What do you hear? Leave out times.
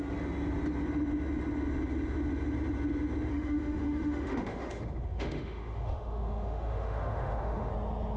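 Tow truck's engine running with the hydraulics engaged, a steady whine over a low rumble as the winch pulls a small car up the tilted rollback bed.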